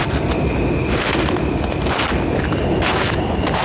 Walking on a blanket of snow and ice at Rosemary's Playground.
United States, 3 February